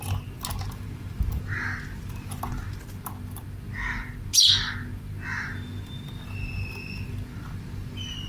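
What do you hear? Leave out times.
Baby sparrow chirping.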